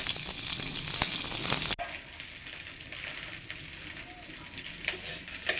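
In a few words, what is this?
frying pan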